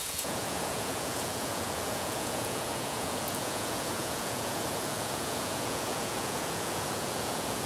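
Steady rush of water from a mountain headwater stream or cascade, after a few light knocks in the first moments. The rush drops back a little near the end.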